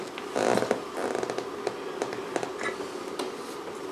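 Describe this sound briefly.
Hands handling and bending a short piece of wire, with small clicks and rustles over a faint steady hum.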